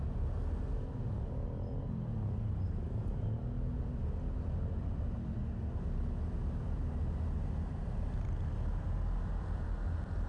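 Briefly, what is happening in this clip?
Steady, loud wind rumble on an action camera's microphone while riding a motorbike at road speed, with the bike's engine and tyre noise underneath.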